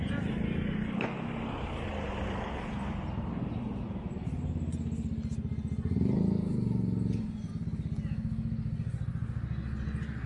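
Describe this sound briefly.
Street traffic with car and motorcycle engines passing close.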